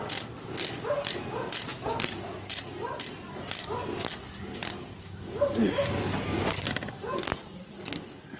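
Ratchet wrench clicking as its handle is swung back and forth on a bolt, a sharp click burst about twice a second. The clicking thins out after about five seconds, with a few last clicks near the end.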